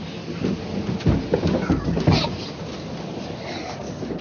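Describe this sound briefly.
Indistinct children's voices.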